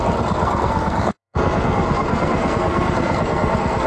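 Small single-cylinder petrol engine driving a wooden boat, running steadily with an even rapid beat. The sound drops out for a split second about a second in, then the engine carries on unchanged.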